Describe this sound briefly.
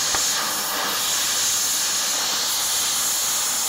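Cutting torch flame hissing steadily as it melts through rusted exhaust bolts on a catalytic converter.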